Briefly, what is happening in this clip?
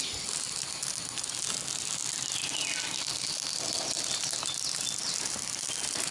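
Outdoor ambience: birds chirping briefly now and then over a light, steady crackling.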